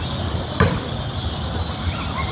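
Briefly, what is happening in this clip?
A basketball bouncing on a concrete court.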